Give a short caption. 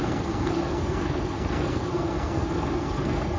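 Diesel train engine idling steadily, a low rumble with a steady hum.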